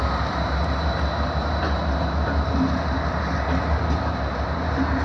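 Union Pacific freight train's diesel-electric locomotives rolling past slowly as the train pulls out, with engines running in a steady, unbroken low rumble and wheel and rail noise beneath it.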